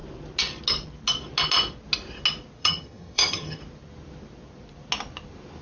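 Metal spoon clinking against a bowl as thick yogurt is scraped out of it: about ten quick clinks in the first three and a half seconds, then two more near the end.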